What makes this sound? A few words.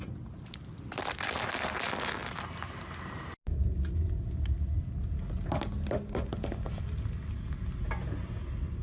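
car tyre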